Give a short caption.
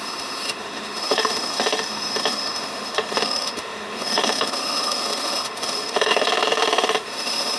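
Small hand-tool work on the aluminium lower crankcase half of a Polaris SLT780 two-stroke: light scraping and rubbing strokes with scattered clicks and taps of metal on metal, as burrs and high points are taken off the gasket sealing surface.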